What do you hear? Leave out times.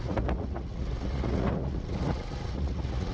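Heavy wind buffeting the microphone during a motorized ride, with an engine rumbling underneath.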